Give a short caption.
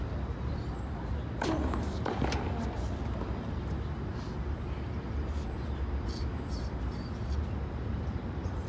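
Tennis balls being hit with rackets and bouncing on a hard court.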